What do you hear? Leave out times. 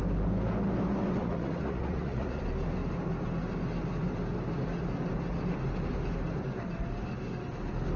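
JCB 3DX backhoe loader's diesel engine running hard and rising and falling in speed while the loader works.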